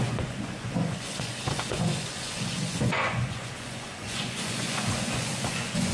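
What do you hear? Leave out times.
Hands pressing and patting a sheet of semolina meloui dough flat on a countertop: scattered soft taps and pats.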